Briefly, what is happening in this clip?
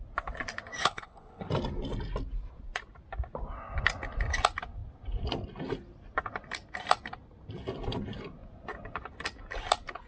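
Shotgun shells being loaded one after another into an MP-155 semi-automatic 12-gauge shotgun: an irregular series of sharp metallic clicks and handling noises.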